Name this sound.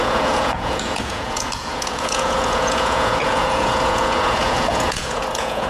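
metal clanking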